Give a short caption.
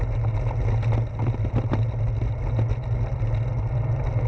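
Steady, loud low rumble of wind and road vibration picked up by a handlebar-mounted GoPro Hero 4 on a moving bicycle, with a few sharp knocks from bumps in the road.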